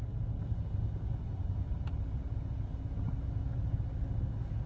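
Steady low rumble of a car's engine and tyres heard from inside the cabin while it moves slowly, with one faint click about two seconds in.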